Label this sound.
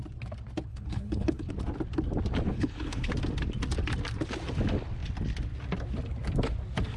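fish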